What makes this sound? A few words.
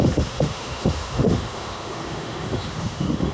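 wind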